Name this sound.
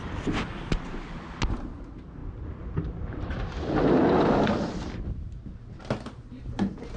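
sliding door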